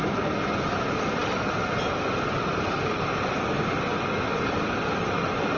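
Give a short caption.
Steady crackling sizzle of gram-flour batter cooking on a hot flat iron griddle, with a few faint clicks of a metal spatula.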